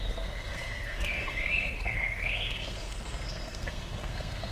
fourth pond, piramida, maribor - now everything is green here
Maribor, Slovenia